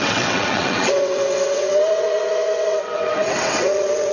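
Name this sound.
steam whistle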